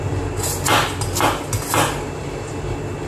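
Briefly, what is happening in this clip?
Chef's knife chopping garlic cloves on a plastic cutting board.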